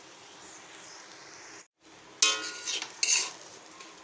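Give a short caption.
Spatula stirring and scraping raw rice, potato and tomato around a metal kadai, dry-frying the rice with spices for khichdi: quick, irregular scrapes against the pan.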